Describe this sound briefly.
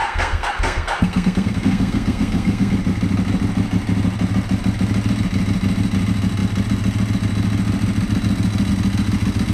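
Cold start of a 2009 Ducati 1198S's 1198 cc L-twin engine.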